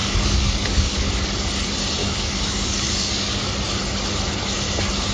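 Chopped tomatoes and browned onions frying in oil in a pan, a steady sizzle.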